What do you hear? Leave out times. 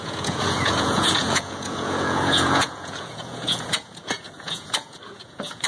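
Old Ruston Hornsby single-cylinder diesel engine being hand-cranked.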